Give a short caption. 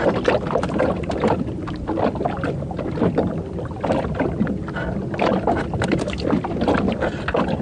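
Water slapping against the hull of a small wooden outrigger boat, with many irregular short knocks and slaps.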